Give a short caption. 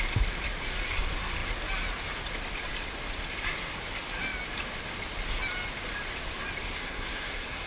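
Geese honking faintly on and off, with a steady low wind rumble on the microphone.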